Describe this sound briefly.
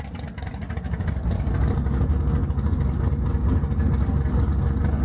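Plymouth Satellite's 440 big-block V8 running steadily with a deep rumble.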